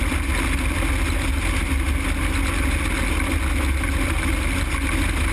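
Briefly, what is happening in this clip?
Steady in-flight noise of an open-frame ultralight aircraft: a heavy low rush of wind over the open airframe and camera, with a faint steady drone, unchanging throughout.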